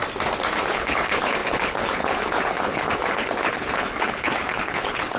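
Audience breaks into applause, loud and steady, many hands clapping.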